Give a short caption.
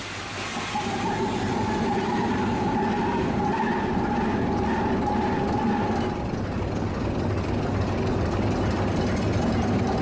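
SEMT Pielstick PC4 18-cylinder diesel engine starting.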